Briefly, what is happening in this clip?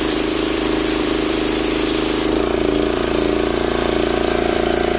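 A Honda-powered gas pressure washer engine is pull-started and runs steadily.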